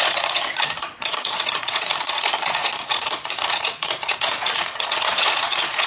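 Rapid, continuous plastic clicking and rattling from the push-button water jets of a Hydro Strike tabletop game being pressed over and over at both ends of the board.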